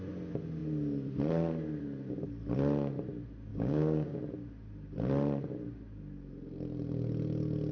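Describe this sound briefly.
Volkswagen Golf GTI engine and exhaust being revved while stationary.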